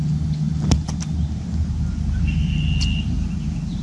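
Small scissors snipping nylon fishing line: one sharp click about a second in, followed by a couple of lighter clicks. A short, steady whistled note follows in the middle, over a steady low rumble.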